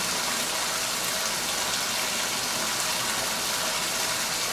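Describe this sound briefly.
Chicken karahi gravy sizzling and bubbling in a pan over a gas flame, a steady hiss, with a faint steady hum beneath it.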